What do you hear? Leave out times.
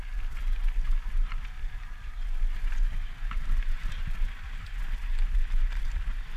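Mountain bike rolling over a rocky dirt trail: tyres crunching on gravel, with scattered clicks and rattles from the bike and a steady low wind rumble on the microphone.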